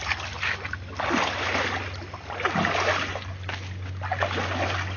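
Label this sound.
water splashing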